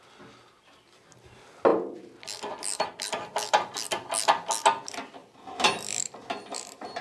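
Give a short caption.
Cutting torch, most likely a plasma cutter, slicing through a perforated steel guard plate.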